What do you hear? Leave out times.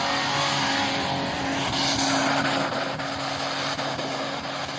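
Toyota FJ Cruiser's 4.0-litre V6 revved hard and held at high, steady revs while its tyres spin and fling snow.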